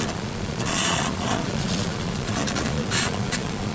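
Felt-tip marker drawing on paper: a few short, faint strokes, the longest about a second in.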